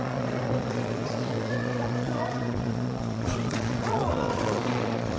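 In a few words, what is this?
crowd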